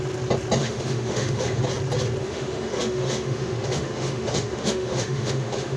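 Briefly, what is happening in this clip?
Jalebi batter spirals deep-frying in hot oil.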